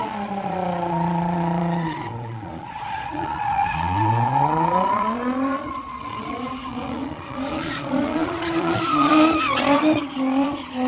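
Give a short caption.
A car's engine revving hard, its pitch climbing and dropping again and again, over the continuous screech of tyres sliding as the car spins donuts.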